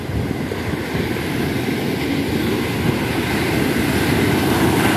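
Sea waves breaking and washing up a sandy beach: a steady rushing surf, with wind buffeting the microphone, swelling louder near the end.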